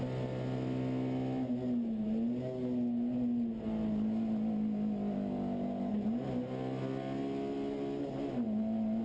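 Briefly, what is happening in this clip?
Peugeot 205 1.3 Rallye Group A four-cylinder engine running hard at high revs, heard from inside the cabin. The engine note holds steady at a high pitch and dips briefly several times before climbing back.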